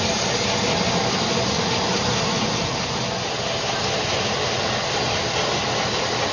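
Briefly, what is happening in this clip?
Stronghold coffee roaster running, green beans tumbling in its rotating drum over a steady fan hiss.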